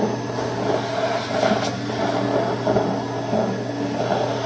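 Build-A-Bear Workshop stuffing machine's blower running steadily, blowing fiberfill through the nozzle into a teddy bear, with a constant low hum.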